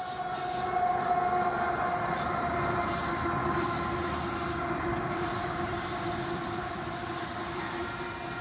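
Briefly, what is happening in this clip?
Freight train of coal hopper cars rolling past, with the rumble and hiss of the cars and wavering wheel squeal.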